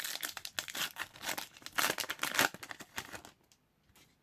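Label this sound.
card pack wrapper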